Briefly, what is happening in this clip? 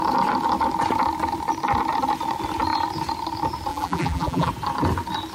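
Lego Technic spinning top, a rubber-tyred wheel on an axle tip, spinning on a wooden floor: a steady whirring hum with many light rattling clicks, slowly getting quieter.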